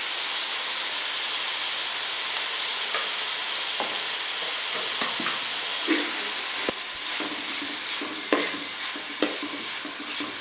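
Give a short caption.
Chopped cabbage, carrot and onion frying and sizzling in an aluminium pot while a metal ladle stirs and scrapes them. Sharp knocks of the ladle against the pot come through.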